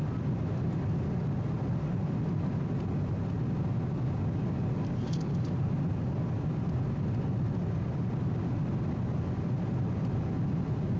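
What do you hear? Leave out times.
Steady, loud cabin noise of a Boeing 777-200ER in cruise: the low engine and airflow drone heard from an economy seat.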